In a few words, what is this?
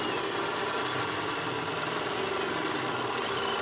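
power drill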